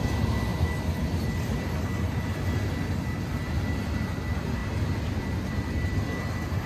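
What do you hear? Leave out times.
A mixed freight train's cars, gondolas and tank cars, rolling past: a steady, loud low rumble of wheels on the rails, with a thin steady high tone throughout.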